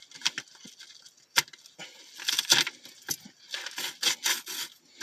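Crinkling and rustling of a plastic Happy Meal toy bag being handled and opened, in short irregular bursts with one sharp click about one and a half seconds in.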